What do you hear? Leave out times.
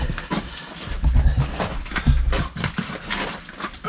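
A caver breathing while moving over rough lava rock, with scattered small knocks and scrapes of rock and gear.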